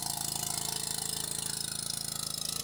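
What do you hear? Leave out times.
Robin Subaru 6 hp EX single-cylinder petrol engine running steadily under load, driving a portable water pump that feeds a fire hose.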